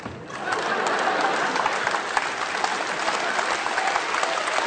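A large theatre audience applauding, building up in the first second and then clapping steadily.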